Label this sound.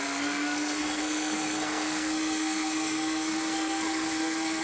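meat grinder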